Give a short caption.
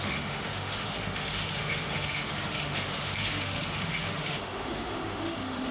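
Vegetables frying in hot oil in a frying pan: a steady sizzle dotted with small crackles and pops of spattering oil.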